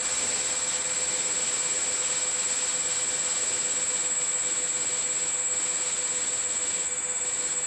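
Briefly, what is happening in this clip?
Electric motor of a battery-powered radio-controlled model aircraft running steadily in flight, picked up by the onboard camera amid wind rush: a steady hum with a thin high whine above it.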